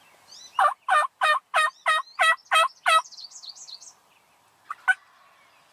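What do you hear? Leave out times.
Hen turkey yelps made on a turkey mouth call (diaphragm call): two loud series of about nine evenly spaced notes.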